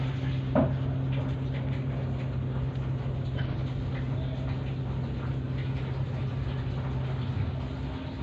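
A steady low hum with faint, irregular clicks from a parakeet's beak nibbling a green stalk, and a sharper click about half a second in.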